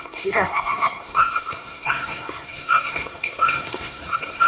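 English setter whining and yipping, a run of short, high-pitched whines, some rising and falling, one after another.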